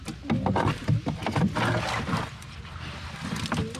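Wet slaps and knocks of a pile of freshly caught mullet being handled and shifted in a boat's hold, busiest in the first two and a half seconds and sparser after.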